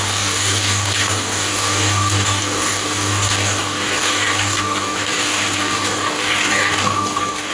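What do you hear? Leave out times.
Small electric cement mixer running, its drum churning a wet concrete mix with a steady motor hum and a constant clatter of gravel knocking inside.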